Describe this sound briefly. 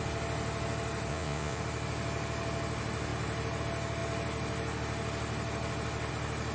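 Steady drone of hydraulic machinery running, the power unit of a scrap grab crane lifting a car shell into a car-body baler, with a few constant hum tones.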